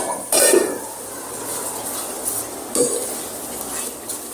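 Wooden spatula stirring yogurt into masala frying in oil in a pressure cooker, over a steady sizzle. The spatula knocks against the pan a few times, loudest about half a second in.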